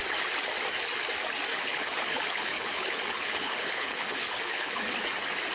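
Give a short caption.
Mountain valley stream flowing over rocks, a steady, even babble of running water.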